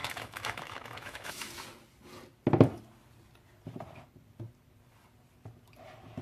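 Plastic crinkling for about two seconds, then one loud knock about two and a half seconds in. After it come a few light taps and a short scrape as a silicone spatula begins stirring oil and butter chunks in a plastic tub.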